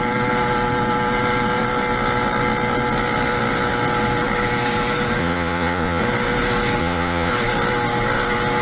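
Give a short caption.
YD100 two-stroke motorized-bicycle engine running at a steady speed, its pitch holding level throughout.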